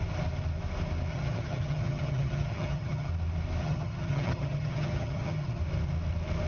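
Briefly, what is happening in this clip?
Kitfox light aircraft's engine and propeller running steadily in flight, a constant drone with a strong low hum and no change in power.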